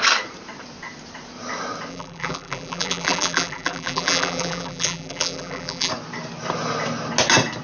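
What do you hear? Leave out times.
Irregular small metallic clicks and clinks as calculator pinwheels are worked one at a time onto a shaft and handled on a metal tray. The clicks come singly and in quick little clusters.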